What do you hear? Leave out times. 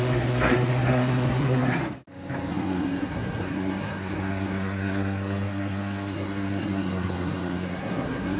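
Caterpillar 336 hydraulic excavator's diesel engine running steadily under load.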